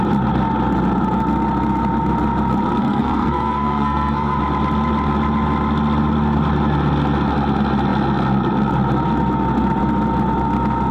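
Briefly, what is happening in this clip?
Go-kart engine running loud and steady, its pitch rising and falling slowly as the kart speeds up and slows.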